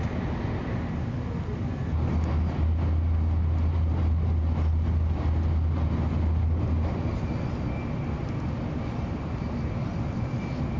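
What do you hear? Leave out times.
Cabin noise inside a Nozomi Shinkansen bullet train running at high speed, partly in a tunnel: a steady rush and rumble.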